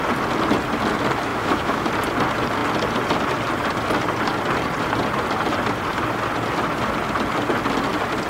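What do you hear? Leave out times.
Steady rain falling: an even hiss with scattered faint ticks of drops.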